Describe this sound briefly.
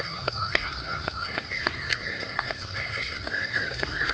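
Birds chirping and calling continuously over a steady high-pitched whine.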